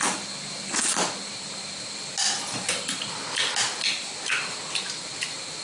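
A metal spoon clinking against a ceramic soup bowl as soup is scooped up, a run of small sharp clicks with the loudest about halfway through, after a brief slurp from the spoon at the start.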